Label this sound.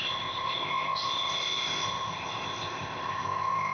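train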